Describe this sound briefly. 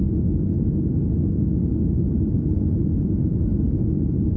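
Steady low rumble of a Boeing 737's jet engines and airflow, heard inside the passenger cabin as the airliner climbs out after takeoff.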